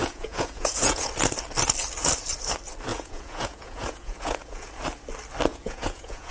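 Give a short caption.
A person biting and chewing hard ice close to the mouth: dense, irregular crunching and cracking.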